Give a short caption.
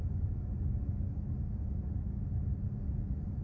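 Container ship under way at sea: a steady low rumble.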